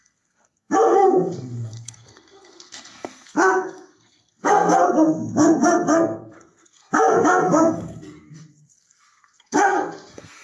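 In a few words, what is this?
dog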